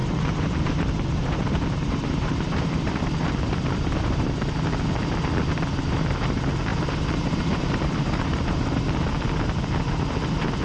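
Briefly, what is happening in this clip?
Helicopter in flight: loud, even rotor and engine noise with a constant low hum.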